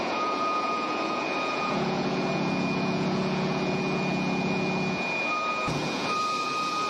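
Richpeace CNC sewing and perforating machine running at speed: a fast, dense needle chatter under a steady high whine, with a second, lower whine that cuts in and out several times as the head moves.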